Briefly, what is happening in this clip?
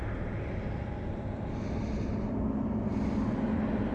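Steady hum and hiss of a running electric trolling motor.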